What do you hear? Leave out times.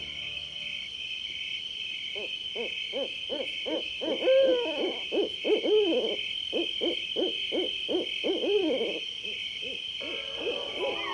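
Night-time animal calls: a long, fast run of short calls that each rise and fall, over a steady high-pitched insect-like drone.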